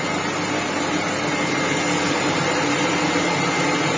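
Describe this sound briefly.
Inalsa kitchen chimney (range hood) running, its blower drawing air up through the steel baffle filters with a steady rushing of air and a faint hum.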